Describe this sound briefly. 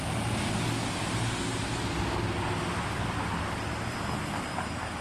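Road traffic passing through an intersection: car engines and tyre noise.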